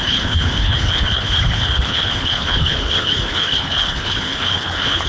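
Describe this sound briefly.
A chorus of frogs calling without a break, a dense, rapidly pulsing trill, with a few faint clicks.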